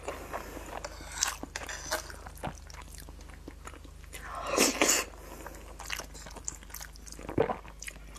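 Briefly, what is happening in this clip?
Close-miked eating of a soft, syrup-covered food from a spoon.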